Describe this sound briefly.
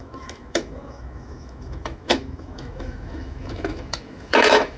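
Screwdriver backing out the screw on the plastic air filter cover of a Briggs & Stratton push-mower engine: scattered small clicks and scrapes of metal on plastic.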